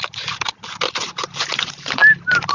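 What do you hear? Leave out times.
A person whistling a few short notes of a tune, some sliding up, ending on one longer held note.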